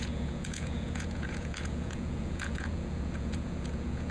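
Handling noise: faint, brief clicks and rustles several times over, over a steady low hum.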